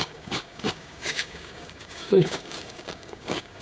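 A sponge scourer scrubs across the wet painted turret of a 1/16 RC tank model in short scratchy strokes, about two or three a second. It is working the water-soaked top coat so that it peels away in hairspray chipping.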